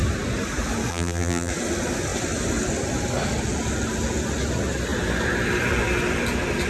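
Steady low rumble of road traffic, with the faint hum of vehicle engines and a swell of hiss about five seconds in.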